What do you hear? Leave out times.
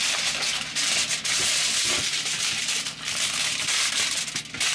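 Aluminium foil crinkling and crackling as it is crumpled and rolled by hand into a raised-edge tray.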